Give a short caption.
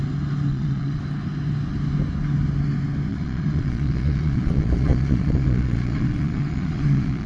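John Deere 2056 combine harvester running at working speed while cutting wheat.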